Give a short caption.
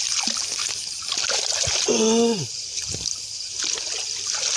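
Water sloshing and splashing among wet weeds as someone wades through lake shallows, with scattered rustles and small splashes over a steady high hiss.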